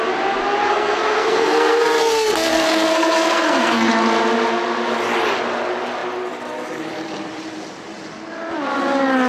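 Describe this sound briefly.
Porsche 992 GT3 RS's naturally aspirated flat-six, straight-piped with a Soul exhaust, very loud under hard acceleration at high revs. Its note climbs in pitch and drops suddenly at each quick upshift, over three separate pulls.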